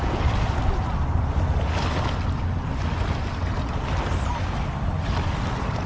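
Wind buffeting the microphone with a steady low rumble, over small bay waves washing against a concrete shoreline revetment.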